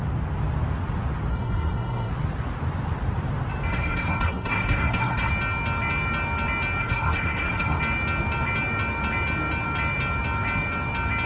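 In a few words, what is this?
crossing bell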